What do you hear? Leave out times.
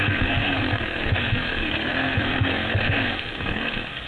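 Trail motorcycle engine running and revving up and down as it is ridden, with frequent low thumps and knocks along the way.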